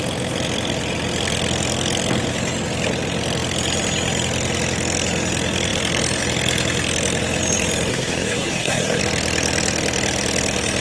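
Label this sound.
tractor engine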